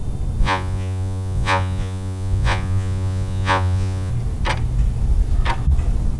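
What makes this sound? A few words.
clock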